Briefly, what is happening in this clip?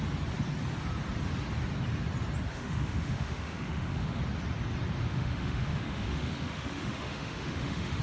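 Outdoor city ambience: a steady low rumble of distant road traffic mixed with wind buffeting the phone's microphone.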